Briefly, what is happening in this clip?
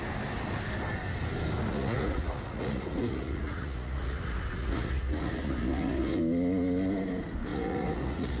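Yamaha YZ250 two-stroke dirt bike engine revving up and down again and again as it is ridden hard around a motocross track, heard close up from the rider's position.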